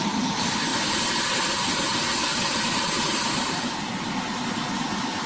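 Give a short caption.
A few light knocks as ginger roots are handled in a metal colander.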